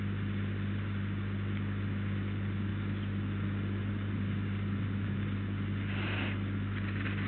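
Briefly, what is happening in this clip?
Steady electrical hum from the camera's audio, with a handful of short, spread-out hisses over it.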